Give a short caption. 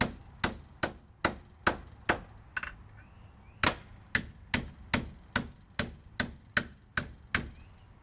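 Hammer striking metal.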